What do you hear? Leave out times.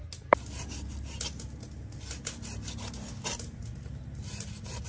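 Kitchen knife slicing raw beef on a wooden chopping board: the blade saws through the meat and taps on the wood in irregular knocks, a few of them sharp and loud.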